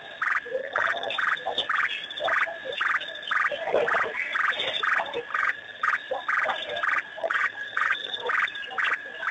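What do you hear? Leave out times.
Frogs calling at a waterhole at night.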